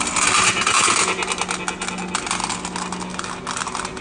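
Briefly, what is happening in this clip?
Irregular soft crackling and clicking in uneven clusters, over a faint steady low hum.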